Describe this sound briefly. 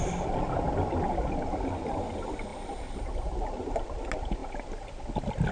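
Scuba diver's breathing heard underwater.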